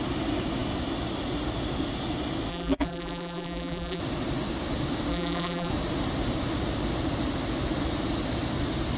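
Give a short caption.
Flood water rushing out of an open dam spillway gate and crashing into the river below as a loud, steady rushing noise.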